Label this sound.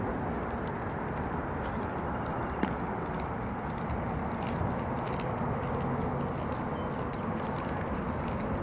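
horse hooves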